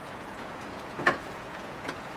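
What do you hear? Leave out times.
Rapid 522 kayak being set down onto a wheeled kayak trolley.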